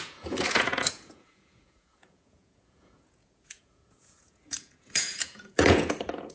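Small metal fittings and hand tools clinking and clattering on a wooden workbench, in separate bursts with quiet between. Late on there is a sharp snap as a handheld PEX cutter closes through a length of blue PEX tubing, followed by the loudest clatter.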